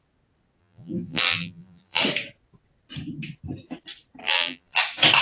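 A run of short breathy hisses and puffs of air, about eight in all. They start about half a second in and come closer together over the last second and a half.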